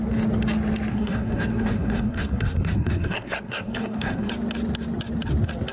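Spinning reel clicking in a fast, even rhythm, about five or six clicks a second, while a fish on the line bends the rod hard. A steady low hum runs underneath.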